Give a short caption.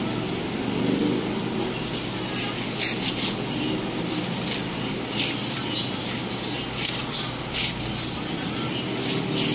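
Pages of a small printed user manual being turned and flipped by hand, making short crisp paper rustles and ticks, over a steady low hum and rumble.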